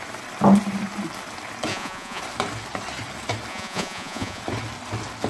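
Sliced peppers and onions in sauce sizzling in a nonstick frying pan while a spoon stirs them, its strokes against the pan making sharp clicks every half second or so. A short louder sound comes just under a second in.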